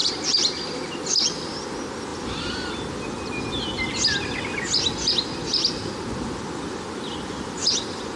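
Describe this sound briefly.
Small birds chirping: many short, high calls in quick runs, the loudest sounds, over a steady outdoor background hiss.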